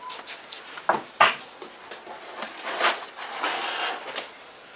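Handling noise from a motorcycle seat with a paper pattern taped over it being turned over on a table. Two sharp knocks come about a second in, then rustling and scraping around three to four seconds in, and a click near the end.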